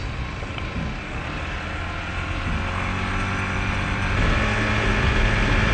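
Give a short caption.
ATV engine running at riding speed, with wind rushing over the microphone.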